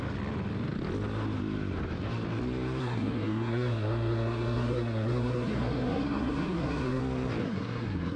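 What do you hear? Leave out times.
Cannondale quad's single-cylinder four-stroke engine under load, revving up and dropping back over and over as the throttle is worked and gears change.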